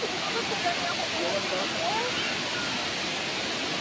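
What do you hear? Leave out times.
Steady rush of a wide curtain waterfall pouring down a cliff face into a rocky river, an even, unbroken roar of water. Faint voices come through it now and then.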